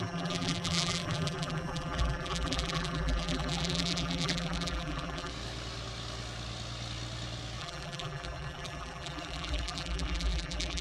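Small diesel shunting locomotive's engine drone as it hauls a train of coaches away, slowly fading as it draws off.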